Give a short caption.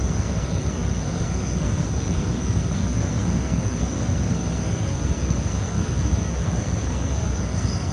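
Insects shrilling in one steady high-pitched note over a low, even rumble.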